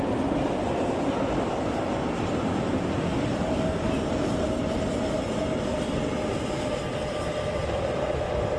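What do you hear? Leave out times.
Diesel-hauled freight train of tank wagons passing at close range.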